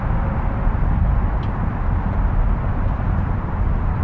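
Steady outdoor background noise: a low, uneven rumble with a faint hiss over it and no distinct event.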